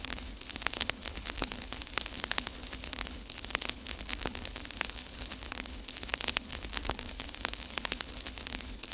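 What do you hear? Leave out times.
Steady hiss of static, dense with irregular crackles and clicks, over a low steady hum.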